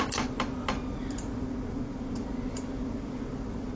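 Several quick clicks on a computer mouse and keyboard in the first second and a half, then two faint clicks, over a steady low hum.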